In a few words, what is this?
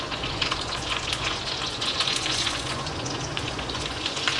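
deep frying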